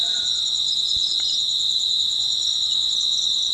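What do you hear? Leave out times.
Steady, high-pitched insect trilling, with a faster pulsing chirp higher up.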